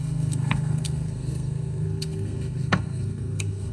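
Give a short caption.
A chef's knife slicing grilled beef on a wooden cutting board.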